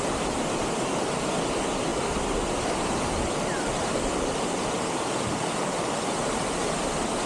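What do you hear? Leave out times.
Rocky mountain stream rushing over boulders in white-water rapids, a steady, unbroken rush of water.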